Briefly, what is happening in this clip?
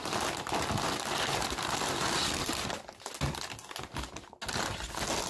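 Large cardboard mailer and its packing being handled and pulled open: irregular crinkling and rustling with a few short pauses.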